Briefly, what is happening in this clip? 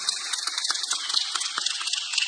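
A pause in speech filled with a steady high-pitched hiss, with faint scattered crackling and rustling beneath it.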